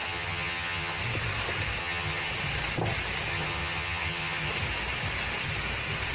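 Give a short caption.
Chicken and kimchi fried rice sizzling steadily on a round grill pan over a portable gas stove, with a few sharp clicks of chopsticks and a spoon against the pan as the food is stirred.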